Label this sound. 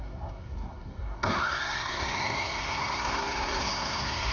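cut-off saw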